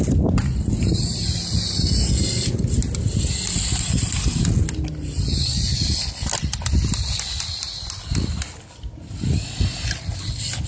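Motorised Lego Technic dragster driven by a single Power Functions XL motor, its plastic gears whirring and clattering as it rolls over rough asphalt, with many small clicks and a high hiss that comes and goes.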